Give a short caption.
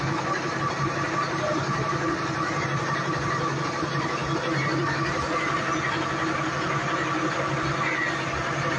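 A fire engine's engine running steadily, a constant hum with several steady tones.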